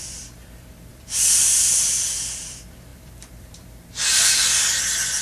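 A man imitating food sizzling in a pot with his mouth: long hissing 'tsss' sounds, each starting sharply and fading away. One trails off at the start, another comes about a second in, and a third about three and a half seconds in.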